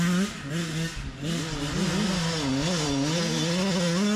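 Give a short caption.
Several youth dirt bikes' engines revving up and down, shifting through the gears as the riders pass one after another.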